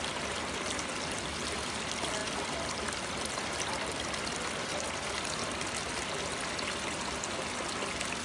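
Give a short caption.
Water from a small decorative rock fountain pouring off its spout and splashing steadily into the basin below.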